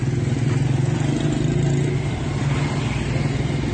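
A motor vehicle's engine running steadily close by, a low, even engine hum that swells a little around the middle.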